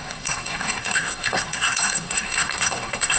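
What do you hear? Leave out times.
Metal spoon stirring and beating egg batter in a bowl, a quick run of clinks and taps against the sides.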